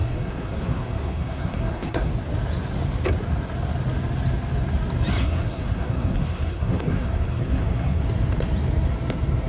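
Traxxas TRX-4 RC crawler's brushed electric motor giving a faint steady whine at crawl speed, with about half a dozen sharp clicks and knocks.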